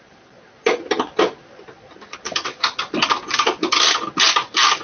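Small screwdriver clicking and scraping against the metal case of an MSI Creator P100X mini PC as a screw is worked loose: two sharp clicks about a second in, then a busy run of quick clicks and scrapes.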